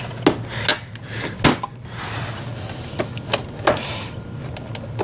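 Hard plastic parts of a Dyson DC17 vacuum's cleaner head being handled and pressed into place: a string of sharp clicks and knocks, the loudest a little under two seconds in, with brief scraping between them.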